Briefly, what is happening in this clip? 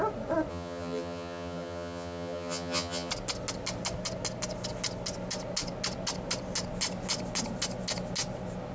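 Two-week-old puppies whimpering and squeaking in a quick string of short, high cries.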